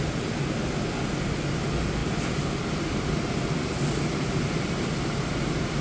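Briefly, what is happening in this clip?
Steady low hum and rumble inside a subway car standing at a platform.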